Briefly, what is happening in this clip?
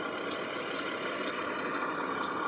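Sound module of a 1/14-scale RC Mercedes 2638 truck playing a diesel truck engine through its small speaker while the model drives.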